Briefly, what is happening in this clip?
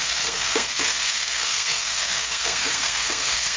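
Chicken, mushrooms and thick cooking cream sizzling steadily in a hot frying pan while a wooden spoon stirs through them, with a few brief scrapes of the spoon against the pan.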